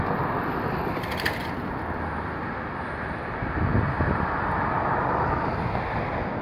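Street traffic noise: a tram moving off down the street and cars driving by, with a short clatter about one and a half seconds in. One car passes close between about four and six seconds in.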